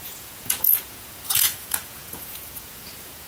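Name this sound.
Lego bricks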